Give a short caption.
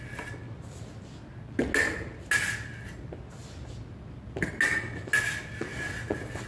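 Steel fencing blades striking each other in sharp metallic clashes, each leaving a short ringing tone.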